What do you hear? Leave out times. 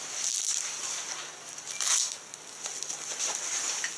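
A fabric fishing vest being handled: irregular rustling and scraping of the cloth, with zippers worked on its pockets and a few sharp clicks.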